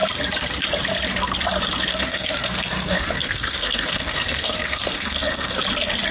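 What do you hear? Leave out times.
Aquarium water running and splashing steadily, with fine bubbling clicks and a low hum underneath.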